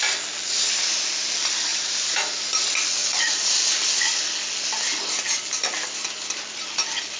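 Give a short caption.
Chicken pieces sizzling on a hot flat-top steel griddle, with metal spatulas scraping and clicking against the plate at irregular intervals as the pieces are turned and pressed.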